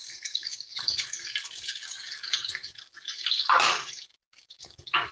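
Lemon juice poured from a jug into a hot karahi over frying chicken pieces: a faint crackling, dripping pour, ending in a louder short splash about three and a half seconds in and a smaller one a second later.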